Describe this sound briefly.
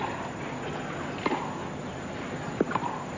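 Tennis ball struck back and forth with rackets in a rally.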